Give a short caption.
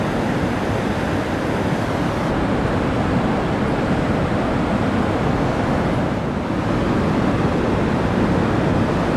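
The Rhine Falls.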